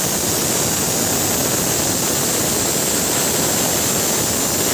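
Loud, steady sizzling as oil left in a frying pan is poured over the brinjals and masala in a pressure cooker. It starts suddenly.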